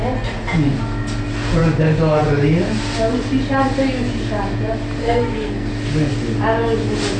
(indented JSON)
{
  "title": "SBG, Forn de Pa Griera - comprando pan",
  "date": "2011-07-22 11:00:00",
  "description": "Una escena habitual en el horno de pan del pueblo, con ese sonido característico de la máquina para cortar las rebanadas.",
  "latitude": "41.98",
  "longitude": "2.17",
  "altitude": "878",
  "timezone": "Europe/Madrid"
}